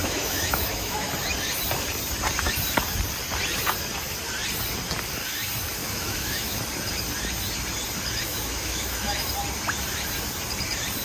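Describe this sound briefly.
A steady chorus of insects chirring high and continuously, with scattered soft footsteps and scuffs on a paved path.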